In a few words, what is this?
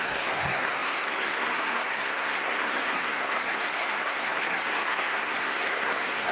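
applause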